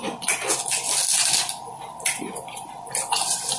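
Close-up chewing of crisp potato chips: a string of short, uneven crunches with small gaps between them, loudest about a second in.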